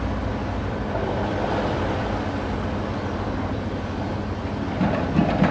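Log-handling crane's engine running steadily under a rushing noise of wind. About four and a half seconds in come a few knocks as its grapple closes on the logs on a timber lorry's trailer.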